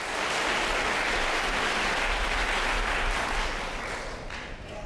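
Audience applauding in a concert hall, dying away over the last second or so.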